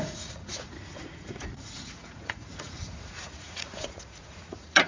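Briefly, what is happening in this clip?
Socket ratchet clicking as an 18 mm caliper bracket bolt is backed out.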